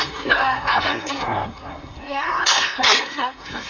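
Long-handled shovels digging into turf and soil, with two sharp strikes of a blade on the ground about two and a half seconds in, a third of a second apart.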